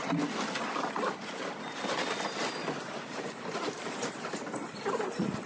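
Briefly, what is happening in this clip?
Nylon dome tent being handled as it is pitched.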